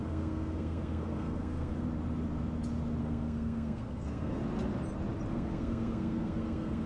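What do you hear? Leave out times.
Kenworth K200 cabover truck's Cummins diesel engine running under way, heard inside the cab. It is a steady, loud hum whose pitch steps up and swells a few times.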